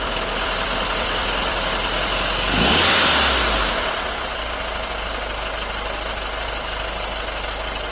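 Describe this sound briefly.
Volkswagen 1600 single-port air-cooled flat-four, fed by dual Weber 34ICT carburettors through a merged exhaust header, idling just after starting.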